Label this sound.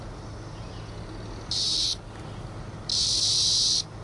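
cicada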